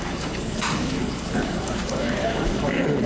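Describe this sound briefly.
Footsteps and low chatter of many people walking out of a meeting room.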